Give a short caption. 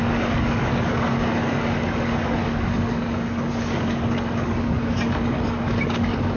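Miniature park train running along its narrow-gauge track: a continuous rumble of wheels on rails with light clicks.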